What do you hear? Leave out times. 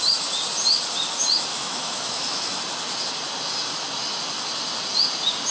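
Japanese tit singing.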